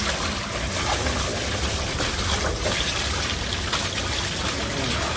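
Water from a garden hose running steadily over a husky being bathed, splashing and trickling onto wet concrete.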